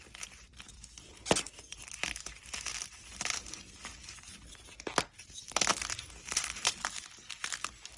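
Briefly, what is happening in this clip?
Pieces of chalk crunching as they are bitten and chewed close to the microphone: crisp, irregular crunches in quick clusters with short pauses between.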